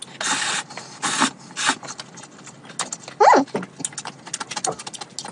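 Slurping instant ramen noodles off chopsticks, with many small clicks of chopsticks against a plastic tray between mouthfuls. A short, loud pitched sound about halfway through is the loudest moment.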